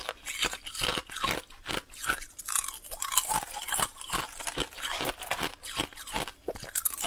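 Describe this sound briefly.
Close-miked crunching of clear ice chunks being bitten and chewed, a dense, unbroken run of sharp cracks.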